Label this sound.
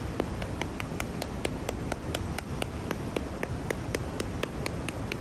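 ticking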